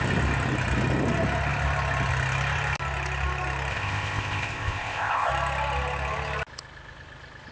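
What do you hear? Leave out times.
Kubota L3608 tractor's diesel engine running steadily under load as its rear rotary tiller churns the soil.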